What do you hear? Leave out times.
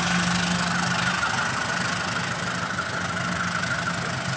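CC 203 diesel-electric locomotive's engine working under load as it pulls a passenger train away, with the hiss and rumble of the carriages rolling past.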